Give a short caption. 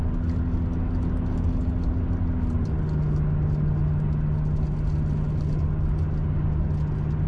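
Car cruising at highway speed, heard from inside the cabin.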